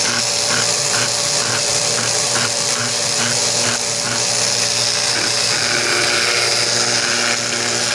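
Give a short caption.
Engraving machine working a metal sheet, its needle point scratching lines: a steady whine over a constant high hiss.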